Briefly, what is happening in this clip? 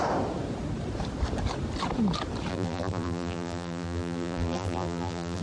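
English setter chewing and crunching raw carrot pieces: faint, irregular crunches and clicks.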